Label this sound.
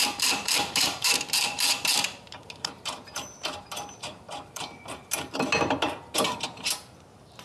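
ratchet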